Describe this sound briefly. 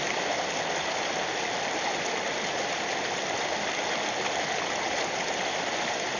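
Steady rushing of a shallow, rocky stream, its water running around the stones and through a sluice box set in the current.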